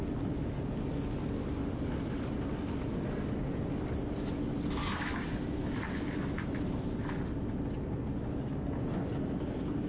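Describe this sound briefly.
A heavy diesel excavator engine running steadily under work, a constant hum with a held tone. A handful of sharp clanks and scrapes from the machine's digging and loading stand out over it.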